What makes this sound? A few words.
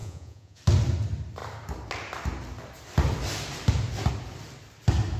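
basketball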